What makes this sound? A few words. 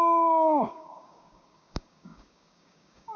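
moose call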